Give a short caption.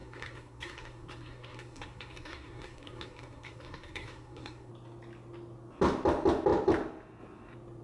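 Typing on a white desktop computer keyboard: an irregular patter of key clicks.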